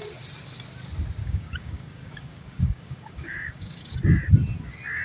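Grey francolin dust-bathing in loose soil: faint scuffling with a few low thumps, and three soft, short calls in the second half.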